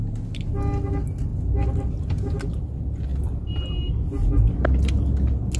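Steady low rumble of road traffic heard from inside a car cabin at a busy intersection, with a few short beeps and light clicks.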